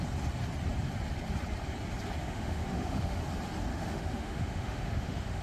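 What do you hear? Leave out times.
Sea waves washing against the rocks of a breakwater: a steady rush of surf with a deep low rumble, no single wave standing out.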